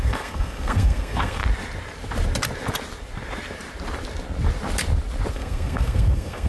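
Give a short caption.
Hikers' footsteps on a dirt and rocky trail with irregular sharp clicks of trekking-pole tips striking the ground, over a low rumble.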